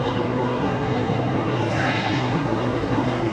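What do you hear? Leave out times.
A steady low hum.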